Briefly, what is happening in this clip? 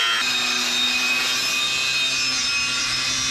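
Corded angle grinder with a cutoff wheel cutting through rusty steel plate.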